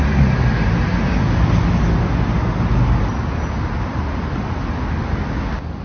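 Steady outdoor background noise with a low rumble, a little louder in the first few seconds and then easing slightly.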